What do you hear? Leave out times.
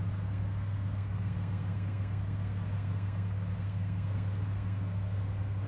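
A steady low hum with a fainter hum an octave above and a light even hiss, unchanging throughout: constant background noise in the recording.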